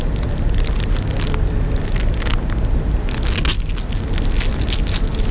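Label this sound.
plastic wrapper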